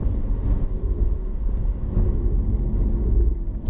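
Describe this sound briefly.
Ferrari 488's twin-turbo V8 heard from inside the cabin over heavy low road and wind rumble.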